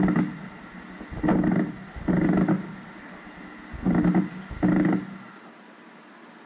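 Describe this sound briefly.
EMG loudspeaker playing a myokymic discharge.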